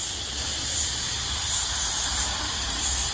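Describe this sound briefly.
A steady, high-pitched insect chorus that swells and dips slightly in strength, over a faint low rumble.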